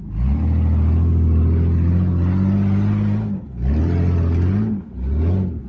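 Lifted Jeep Grand Cherokee's engine revving under load as it climbs a rock ledge. A long pull rises in pitch, then the throttle is lifted briefly about three and a half seconds in, followed by shorter bursts of revving with brief pauses between.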